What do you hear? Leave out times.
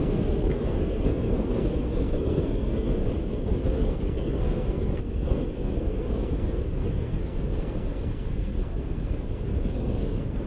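Steady loud rush of wind over the microphone of a camera riding on a road bike descending at speed, with no change through the descent.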